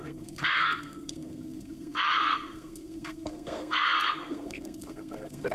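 Crow cawing: four harsh caws, each about half a second long and one to two seconds apart, over a steady low hum.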